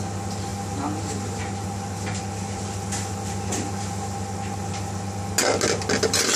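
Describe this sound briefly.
A steady low hum.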